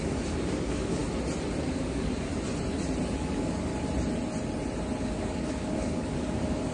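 Seed-sieving and cleaning machine running steadily, a dense even mechanical rumble with no pauses.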